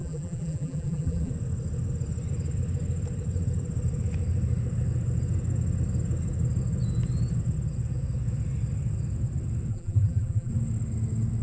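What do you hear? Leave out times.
Outdoor background noise.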